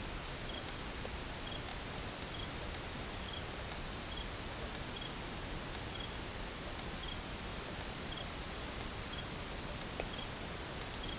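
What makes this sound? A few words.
insects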